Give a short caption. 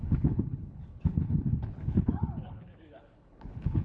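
Trampoline bed taking repeated landings.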